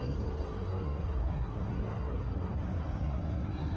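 Steady low rumble of traffic-like background ambience. The high ringing tail of a chime fades out in the first second or so.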